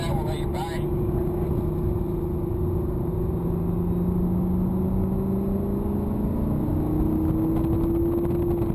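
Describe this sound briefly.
Lamborghini Gallardo's V10 engine under hard acceleration on a race track, heard from inside the cabin.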